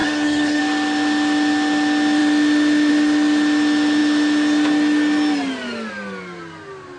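Vacuum cleaner running steadily as its hose nozzle sucks dust out of a gas furnace's burner compartment. It is switched off about five seconds in, and its motor hum falls in pitch and fades as it spins down.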